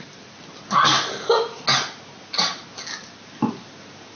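A young boy coughing in a string of short bursts, about six in all, the first the loudest, after swallowing a foul-tasting smoothie.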